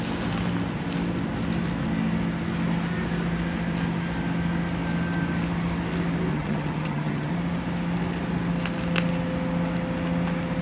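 Bubble-wrap and plastic wrapping crinkling and crackling in scattered clicks as a parcel is unwrapped by hand, over a steady low hum.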